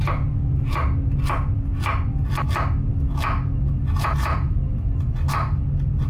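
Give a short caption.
Kitchen knife slicing whole carrots into rounds on a wooden cutting board.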